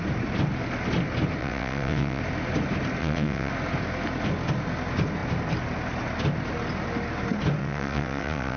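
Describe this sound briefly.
Farm tractor's diesel engine running steadily while driving over a rough dirt track, with irregular knocks and rattles.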